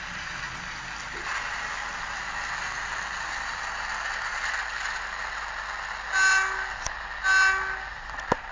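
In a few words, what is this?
model locomotive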